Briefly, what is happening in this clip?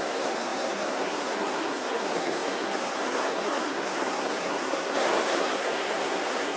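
Mountain stream rushing over rocks in small cascades.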